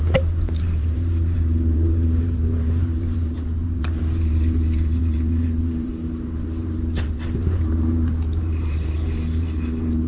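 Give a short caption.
Steady high-pitched chorus of insects over a low steady rumble.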